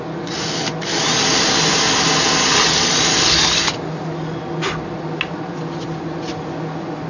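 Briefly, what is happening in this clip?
Kobalt cordless drill drilling a hole into the boat's console. It gives two short spurts.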